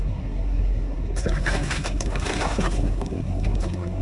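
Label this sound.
fish splashing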